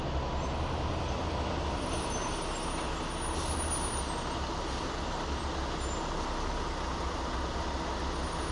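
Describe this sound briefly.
Steady low rumble of a motor vehicle on the road.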